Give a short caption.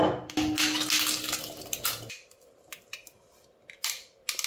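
Cut potato chunks tumbling off a wooden board into a pot in a run of knocks.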